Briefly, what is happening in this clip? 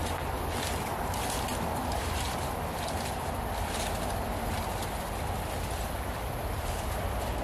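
Steady rushing of a shallow, stony mountain river flowing over rocks, heard from the riverbank beside a swing bridge.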